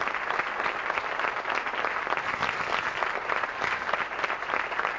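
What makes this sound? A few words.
applause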